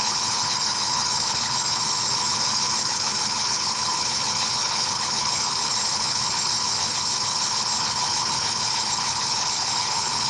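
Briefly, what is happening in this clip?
Retrofitted 1988 Romi CNC lathe running a roughing cut, a steady machine hum with a constant mid-pitched tone.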